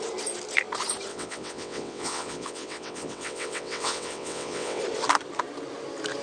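A plastic storage box being handled and shifted about on cardboard: a run of short scratchy rubs and clicks.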